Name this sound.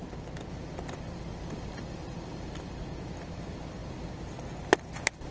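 spice bottle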